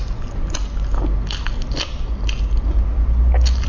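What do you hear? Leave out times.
A person chewing and slurping sauced enoki mushrooms.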